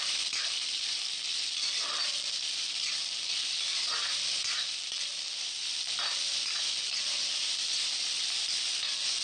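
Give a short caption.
Chopped onions, green chillies and curry leaves sizzling steadily in hot oil with mustard seeds and chana dal in a heavy black kadai, for an onion tempering. A spoon stirring the mix scrapes against the pan at irregular moments.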